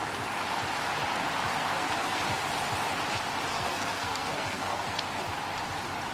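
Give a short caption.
A large pack of road bicycles riding past: a steady rush of many tyres and chains on the road.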